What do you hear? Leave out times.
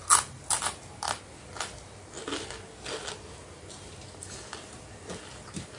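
Papad (crisp papadum) crunched and chewed.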